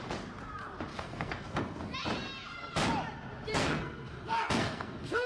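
Three loud thuds of wrestlers' impacts in the ring, each about a second apart, over spectators shouting, with a loud drawn-out yell near the end.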